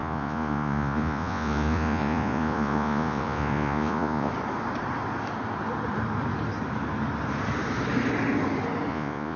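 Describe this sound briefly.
Street traffic: cars passing one after another on a busy road, a steady rumble that swells as each goes by.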